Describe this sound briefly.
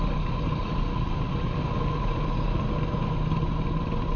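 Sport quad (ATV) engine running under way on a dirt trail, revs rising and falling with the throttle.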